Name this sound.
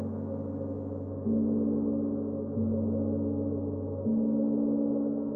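gong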